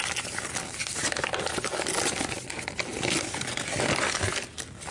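Folded paper checklist leaflet crinkling and rustling as it is unfolded by hand, a dense run of crackles that thins out near the end.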